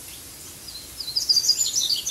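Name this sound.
songbird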